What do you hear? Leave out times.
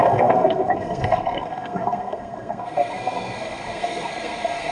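Scuba diver breathing through a regulator, heard underwater.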